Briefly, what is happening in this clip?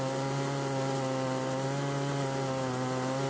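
Stihl MS660 two-stroke chainsaw cutting through a redgum barrel-top slab, running steadily at full throttle under load.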